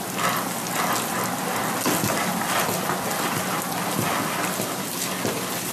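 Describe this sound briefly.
Wooden spoon stirring thick cookie dough in a glass mixing bowl: a faint, steady scraping and squelching, with a few sharper knocks of the spoon against the glass.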